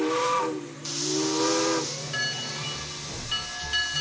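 Steam locomotive chime whistle sounding two blasts of about a second each, several notes at once, with a loud hiss of escaping steam that carries on after them. Two short blasts are the signal that the train is about to move off.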